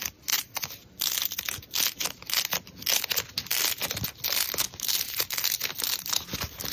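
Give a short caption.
Hands kneading and squeezing slime: a dense run of squelching and crackling.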